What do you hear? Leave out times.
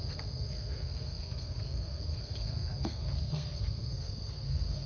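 Steady insect chorus: two unbroken high-pitched tones that hold level throughout, over a low rumble, with a few faint rustles and ticks.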